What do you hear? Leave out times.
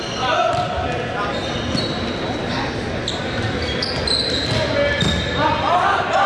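Indoor volleyball play in a large, echoing gym. The ball is struck and bounces on the wooden court, players call out, and sneakers give repeated short, high squeaks on the hardwood.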